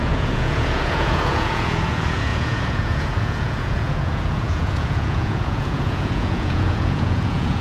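Roadside traffic noise from motorbikes and cars, with a motorbike-drawn tuk-tuk passing close and a little louder near the end.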